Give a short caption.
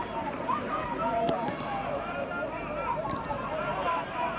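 Stadium crowd of rugby fans cheering and chanting, many voices at once.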